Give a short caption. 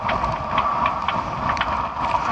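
Gale-force wind buffeting the microphone in gusts.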